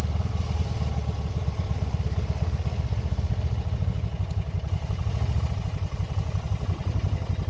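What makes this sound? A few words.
motorcycle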